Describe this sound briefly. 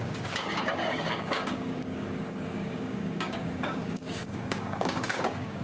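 Commercial kitchen prep sounds: a steady low hum, like burners or an extractor fan running, under dense crackling, scraping and clattering of utensils and ingredients.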